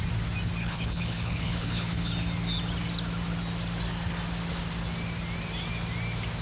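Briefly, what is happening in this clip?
Birds calling and trilling in the dawn chorus over a steady low hum.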